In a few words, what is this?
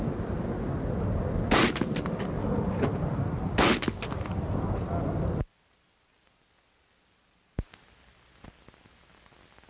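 rifle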